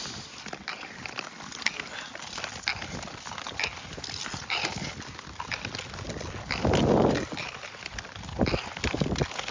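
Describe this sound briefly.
Nordic skate blades scraping and clicking over clear lake ice, with ice poles knocking on the ice in an irregular rhythm.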